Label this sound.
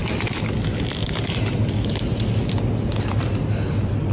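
rustling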